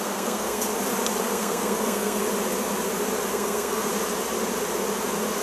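A huge swarm of honey bees buzzing, a steady dense hum of thousands of wings.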